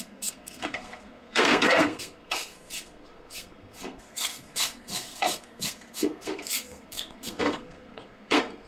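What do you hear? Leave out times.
Hand work on a copper pan during tinning: irregular rubbing and scraping on the metal, broken by scattered clicks and knocks.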